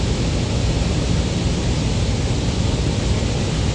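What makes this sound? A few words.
rushing water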